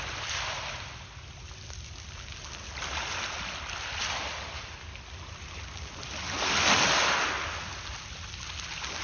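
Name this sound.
lake waves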